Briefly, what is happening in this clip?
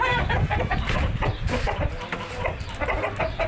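Chickens clucking in short, scattered calls, with a few sharp knocks and rustling as a rooster is lifted out of a domed wire cage.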